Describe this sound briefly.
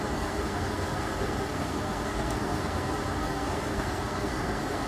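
Steady machine hum with a low drone that does not change.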